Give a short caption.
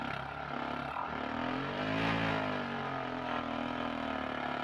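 Portable electric piston tyre air compressor running steadily.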